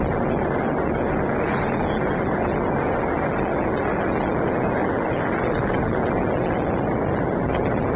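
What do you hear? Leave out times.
Dense, unbroken crackle and banging of many firecrackers and fireworks going off at once, merging into a steady roar.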